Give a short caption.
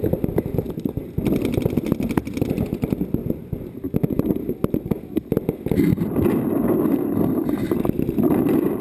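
Paintball markers firing, rapid strings of sharp pops over a steady dull rumble.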